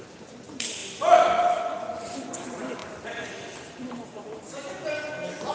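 Badminton play on an indoor court: a racket strikes the shuttlecock with a single sharp crack about half a second in, followed half a second later by a loud held tone of about a second, the loudest moment, with voices near the end.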